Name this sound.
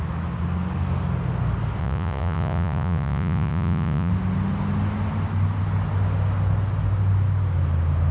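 motor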